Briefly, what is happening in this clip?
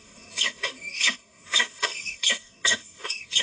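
Peregrine falcons calling at the nest during a feeding of the downy chicks.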